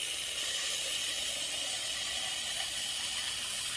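Garden hose spray nozzle running water into an empty aluminium soda can: a steady hiss as the can is filled with water to weigh it down.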